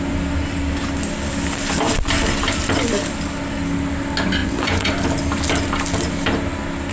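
Mustard oil sizzling on a hot iron tawa under a stuffed roti, swelling to its loudest about one and a half seconds in with a sharp click, then fading. Light clinks and scrapes of a steel spoon spreading the oil follow.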